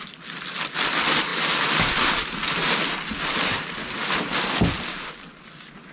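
A bag crinkling and rustling as a hand rummages through it, with a soft thump about two seconds in and another near the end.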